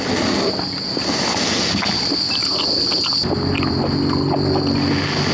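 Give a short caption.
Crickets chirring steadily on one high pitch throughout.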